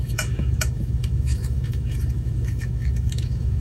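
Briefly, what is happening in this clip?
Paper pieces being handled and worked by hand: scattered light clicks and taps.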